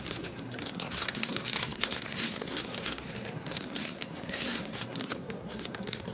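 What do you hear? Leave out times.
Foil wrapper of a hazelnut milk chocolate bar crinkling and tearing as it is pulled open by hand, with irregular crackling throughout.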